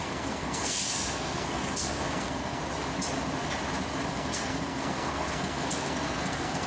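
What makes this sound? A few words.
freight train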